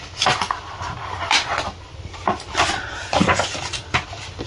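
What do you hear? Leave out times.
Paper pages of a picture book being turned and handled.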